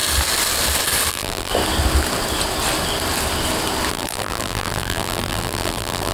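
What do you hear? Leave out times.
Masala-coated fish sizzling on a wire grill over charcoal embers: a steady hiss with a few sharp clicks.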